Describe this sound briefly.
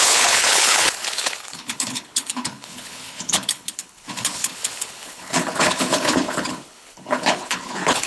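Heavy rustling and scraping of a canvas backpack being handled.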